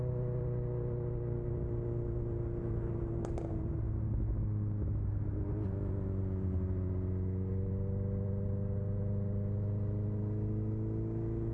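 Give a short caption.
Motorcycle engine running at road speed.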